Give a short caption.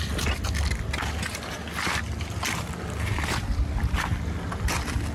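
Footsteps and a dog's paws crunching on lakeshore pebbles: irregular clicks and scrapes of stone on stone, over a steady low hum.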